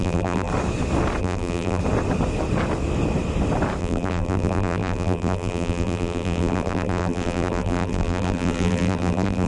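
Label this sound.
motorcycle wind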